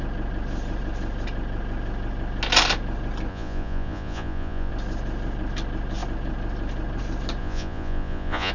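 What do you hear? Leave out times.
Playing cards being handled and put down on a table: scattered soft clicks and slaps.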